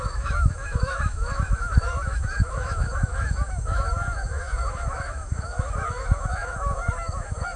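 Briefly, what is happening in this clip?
A flock of Canada geese honking, many calls overlapping.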